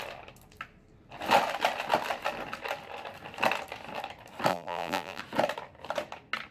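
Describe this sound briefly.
Plastic bucket of a Little Tikes Ride N Dig ride-on toy excavator scraping and scooping loose gravel on a concrete path, in a series of irregular gritty crunches and scrapes.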